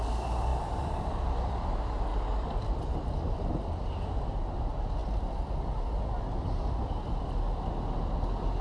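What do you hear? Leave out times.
Dense city street traffic heard from among the vehicles: a steady, loud rumble of engines and road noise from cars, taxis, trucks and buses.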